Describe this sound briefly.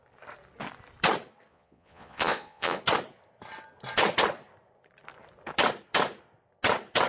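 Rapid pistol fire from an STI competition pistol during a practical shooting stage: about twenty shots, mostly fired in quick pairs with short gaps between strings, and steel targets clanging when hit.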